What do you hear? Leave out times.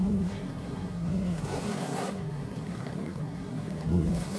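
A bare Stereo Integrity HT 15-inch subwoofer driver, unmounted in free air, playing low bass tones that glide up and down in pitch.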